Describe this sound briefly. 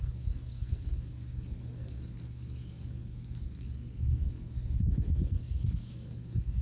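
An insect chirping steadily with a high, evenly repeated chirp.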